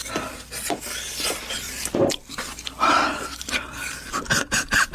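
A woman panting and breathing hard through her mouth from the burn of very spicy food, with a few short clicks near the end.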